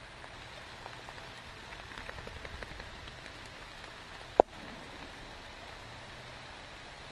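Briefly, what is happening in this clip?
Steady rain falling, a constant hiss, with scattered sharp taps through it.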